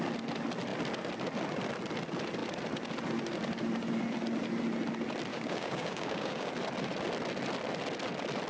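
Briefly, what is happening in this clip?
Gyrocopter in flight: its engine and propeller drone steadily under heavy wind rushing over the microphone.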